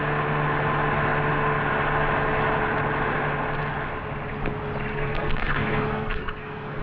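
Boat motor running steadily on the river, fading out about four seconds in, followed by a few scattered knocks of wood as the longboat comes in at a log-raft landing.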